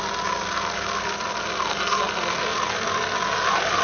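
Lobster boat's engine running under a steady hum while the hydraulic pot hauler draws the trawl line in over the davit block, with a rhythmic squeak about twice a second from the line and sheaves.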